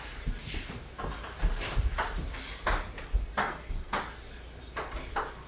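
A table tennis rally: a ping-pong ball clicking against the paddles and the table, about a dozen sharp hits at one to two a second, irregularly spaced.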